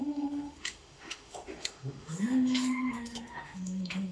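A child chewing and slurping black bean noodles, with many short wet mouth clicks. Three short, steady low hums come between the bites.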